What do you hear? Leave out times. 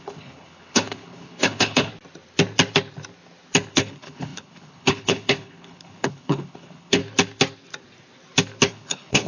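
Chisel being driven into a wooden rail by blows from a hardwood block used as a mallet, chopping out a notch.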